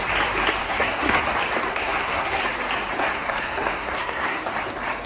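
Audience applauding: many hands clapping together, a dense steady patter that thins out near the end.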